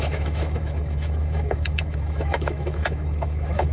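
Spoon stirring thick gram-flour batter in a bowl, with scattered sharp clicks of the spoon knocking against the bowl, over a steady low hum.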